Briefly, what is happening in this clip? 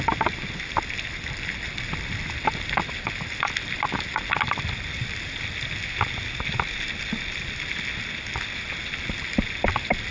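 Underwater ambience picked up by a mask-mounted camera in its housing while freediving: a steady hiss with scattered sharp clicks and ticks, bunched in quick runs a few times.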